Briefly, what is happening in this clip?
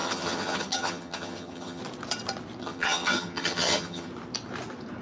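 Eating and table-handling noises: a paper plate tipped up to drink the leftover aguachile juice, and a snack bag crinkling as tostada chips are pulled out.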